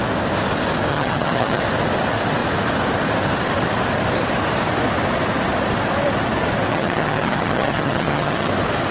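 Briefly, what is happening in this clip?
Steady rush of water from a broad waterfall cascading over rock ledges.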